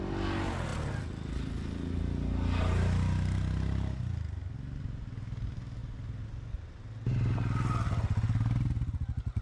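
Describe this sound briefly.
Motorcycle engine running while riding a rough off-road track, its revs rising and falling.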